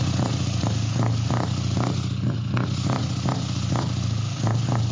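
Scania truck engine running, heard close to its short side-exit exhaust pipe: a loud steady low rumble with sharp crackles from the pipe a few times a second.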